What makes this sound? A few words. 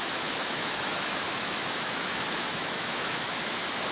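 floodwater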